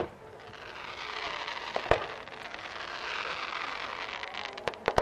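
Aerial firework shells bursting: a sharp bang right at the start, another about two seconds in, and three in quick succession near the end, with a steady hiss of burning effects in between.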